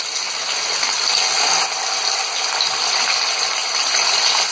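Batter-coated chicken lollipops deep-frying in oil heated on a high flame: a steady sizzle and bubbling with faint crackles.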